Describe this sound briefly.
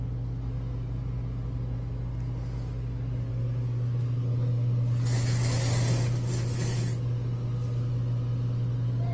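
A steady low mechanical hum runs throughout.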